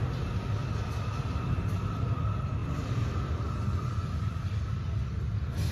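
Earthquake simulation show's loud, steady low rumble of shaking ground, played over the theatre's sound system, with a faint high tone held above it.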